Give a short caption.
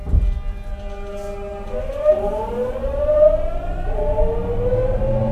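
Tokyu 9000 series train's early Hitachi GTO-VVVF inverter and traction motors pulling away from a standstill, heard inside the car. First comes a whine of steady tones.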